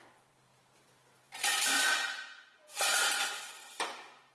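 Metal clattering and scraping as a new catalytic converter and exhaust pipe are worked up into place against the exhaust flange under the car: two rough bursts of about a second each, the second ending in a sharp knock.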